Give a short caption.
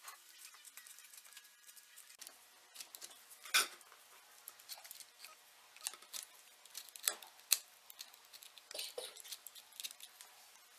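Utility knife cutting through a deer's nose cartilage close to the bone: faint, irregular clicks and scrapes of the blade on cartilage and bone.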